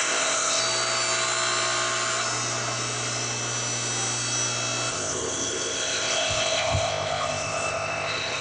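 Wen Lumberjack 6.5-ton electric log splitter's electric motor and hydraulic pump running steadily with a strong hum, switched on through the newly rewired foot pedal; it cuts off near the end.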